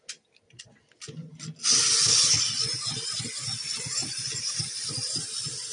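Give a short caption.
Zarwolf Zoids toy mechanism.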